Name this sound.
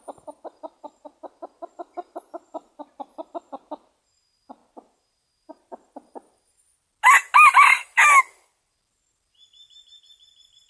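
junglefowl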